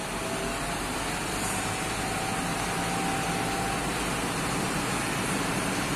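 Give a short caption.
Truck engine running steadily, driving the hydraulic pump while the dump trailer's telescopic cylinder lifts the tipper body.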